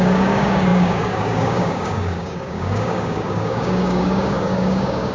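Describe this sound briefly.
Pickup truck engine running as the truck drives off on a dirt track.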